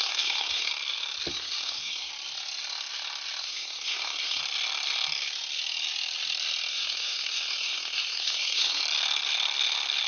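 Two small brushed DC motors coupled shaft to shaft, one driving the other as a generator, spinning fast with a steady high-pitched whir. A few light knocks come in the first half as the board is handled.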